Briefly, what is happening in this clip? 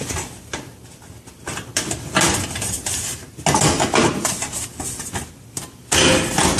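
Thin sheet-metal terminal-block cover on the back of an electric range being handled and fitted into place: irregular metallic clatter, scraping and clicks.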